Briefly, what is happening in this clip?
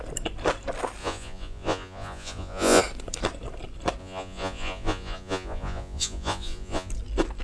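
Close-miked eating sounds of a person chewing and slurping noodles: a steady run of wet mouth clicks and chewing, broken by several louder slurps as bundles of noodles are sucked in.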